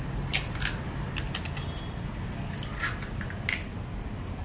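Eggs being cracked into a glass bowl: a few scattered light clicks and taps of eggshell against the glass, over a low steady hum.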